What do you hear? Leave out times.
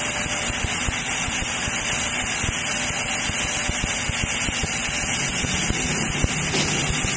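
Laser cutting machine cutting steel sheet: a steady, loud hiss of the gas jet blowing from the cutting head, with machine running noise beneath.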